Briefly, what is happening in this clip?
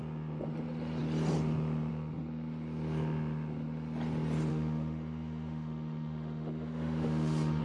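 Outboard motor on a small fibreglass boat running steadily under way, a constant drone.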